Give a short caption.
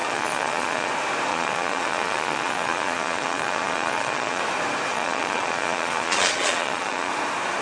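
Colchester Master 2500 geared-head lathe running steadily while a single-point tool cuts a 1.5 mm pitch metric thread in steel.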